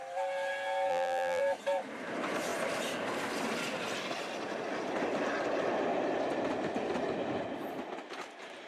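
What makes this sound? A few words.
steam train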